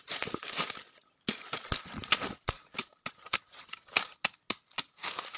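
Dry brush crackling and twigs snapping close up, heard as a run of irregular sharp clicks and crackles, with a brief pause about a second in.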